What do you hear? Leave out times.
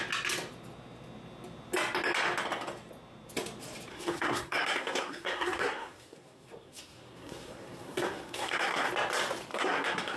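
Empty aluminium beer can being pushed and batted across a hardwood floor by a small dog, clattering and scraping in about six short bursts with quiet spells between.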